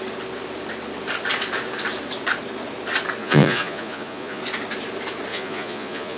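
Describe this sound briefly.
Hands handling clear plastic packaging on a desk: scattered light clicks and crinkles.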